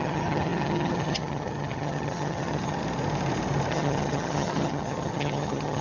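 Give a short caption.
Live steam model truck running as it drives.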